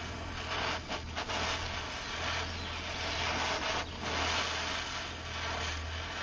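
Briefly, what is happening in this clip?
Handheld gas torch flame hissing steadily as it heats the spine of a carbon-steel knife blade to draw a differential temper, with a low steady hum underneath.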